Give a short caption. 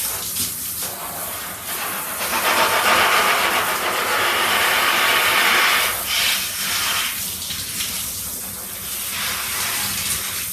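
Handheld shower head spraying water onto soaked denim jeans, a steady hiss of running water.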